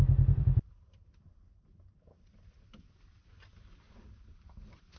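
A Polaris RZR 1000 side-by-side's engine runs with a steady low pulsing, then stops abruptly under a second in. After that come faint rustling and small clicks of a paper trail map being handled in the cab, with a louder rustle near the end.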